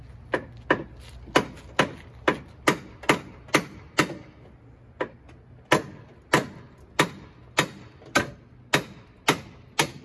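Hammer blows on the sheet-steel floor of a vintage Porsche 911 body shell: about eighteen sharp, ringing metal strikes at roughly two a second, with a short pause about four and a half seconds in, knocking old floor metal loose.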